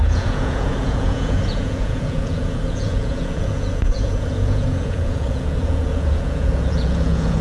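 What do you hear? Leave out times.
City street ambience: a steady low rumble of traffic.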